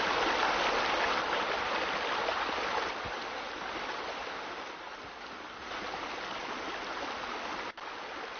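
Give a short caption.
Steady rush of running, splashing water from a pool's rock waterfall and arcing fountain jets. Its level shifts up and down in steps several times.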